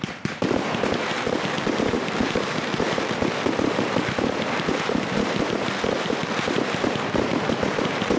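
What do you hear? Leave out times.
Fireworks display.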